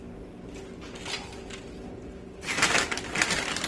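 Crinkly rustling from hands sprinkling shredded mozzarella onto sausage-stuffed zucchini boats on a parchment-lined tray. It is faint at first and louder for about a second and a half past the middle.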